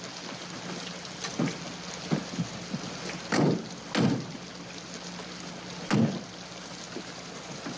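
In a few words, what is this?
car door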